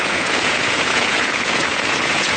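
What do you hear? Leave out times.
Rain falling, a steady even hiss with many small ticks through it.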